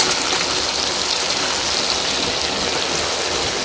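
Diced potatoes, carrots, peas, onion and tomato frying in oil in a kadai, a steady sizzle with faint crackles.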